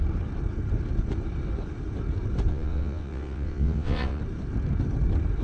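Wind buffeting the microphone, a steady low rumble, with a brief higher sound about three and a half seconds in.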